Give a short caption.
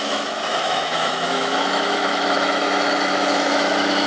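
Small crawler bulldozer's diesel engine running steadily while pushing soil.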